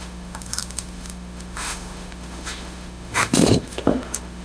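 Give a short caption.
Sheet of thin polyethylene packing foam being handled and cut with a hobby knife: scattered rustles and crinkles.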